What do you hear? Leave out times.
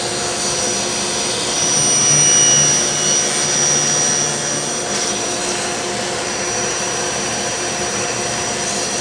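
Table saw starting up and running steadily while a thin wooden strip is crosscut into short pieces on a small-parts sled.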